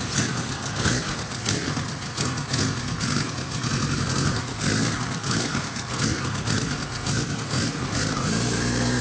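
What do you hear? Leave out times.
Kawasaki Z1000 LTD's air-cooled inline-four running under way.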